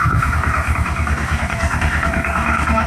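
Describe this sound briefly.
Swaraj 724 tractor's two-cylinder diesel engine running steadily under load while pulling a disc harrow through the soil.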